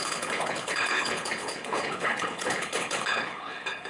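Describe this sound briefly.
Wire whisk beating egg yolks in a glass bowl over a bain-marie, a fast clatter of wire against glass. This is the yolks being whisked over hot water for a butter sauce.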